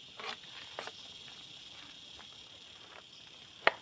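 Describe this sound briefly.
Insects buzzing steadily in a high, even band, with scattered light clicks and crinkles from hands mixing food on a foil plate.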